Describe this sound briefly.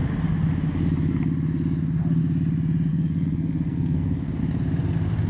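Motorcycle engine running steadily at low revs.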